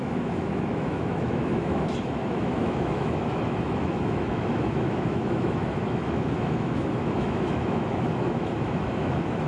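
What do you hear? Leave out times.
Keio Inokashira Line express train running, heard from inside the passenger car: a steady rumble of wheels and motors under way.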